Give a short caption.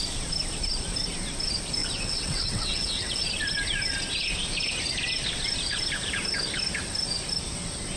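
Summer countryside soundscape.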